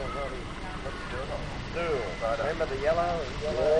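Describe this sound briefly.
A group of people talking at a distance, with several faint voices overlapping, over a steady low background noise.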